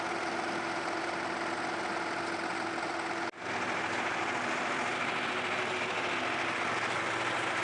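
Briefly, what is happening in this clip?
Flatbed tow truck's engine running steadily while a car is winched up onto its bed.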